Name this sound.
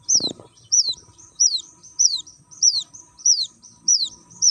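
quail chick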